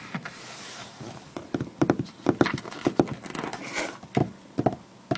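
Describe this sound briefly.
Fingernails tapping and scratching on glossy magazine pages: rapid irregular taps mixed with longer scratchy rustles of the paper.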